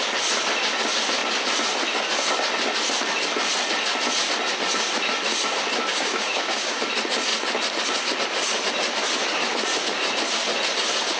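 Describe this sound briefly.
LMS Black Five 4-6-0 steam locomotive 45428 and its train running at speed, heard from an open carriage window: a steady rush of noise with an even, repeating beat.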